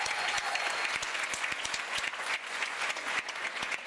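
Audience applauding, the clapping thinning out a little near the end.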